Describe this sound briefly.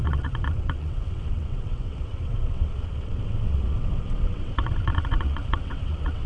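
Car driving on a wet road, heard from inside the cabin: a steady low rumble of engine and tyres, with scattered clusters of short ticks now and then.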